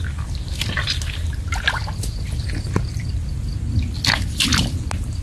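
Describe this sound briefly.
Wet squelching and dripping of hands groping through soft mud and shallow muddy water, in scattered bursts.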